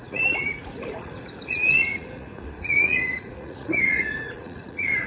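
A bird calling over and over, about once a second, each call a short high note that steps down in pitch. A faint steady outdoor hush runs underneath.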